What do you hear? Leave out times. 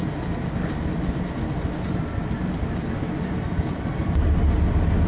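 An anchor-handling vessel's engines running with a steady low drone.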